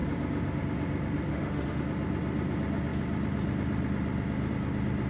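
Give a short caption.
Engine of a Mercedes-Benz Citaro Facelift city bus running with a steady hum.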